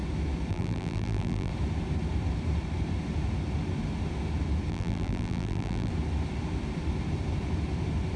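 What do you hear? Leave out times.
Cab interior noise of a Volvo FH 500 truck cruising at steady motorway speed: a low, even drone of its 13-litre six-cylinder diesel blended with tyre and road noise, unchanging throughout.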